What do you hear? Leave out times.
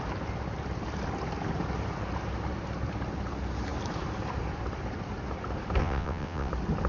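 Small fishing boat's engine idling steadily.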